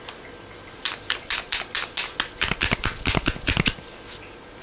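Clear plastic lip gloss tube handled close to the microphone, giving a quick run of about twenty sharp plastic clicks and taps. The run starts about half a second in and lasts about three seconds.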